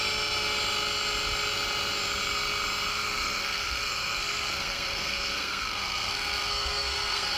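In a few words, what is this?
RC helicopter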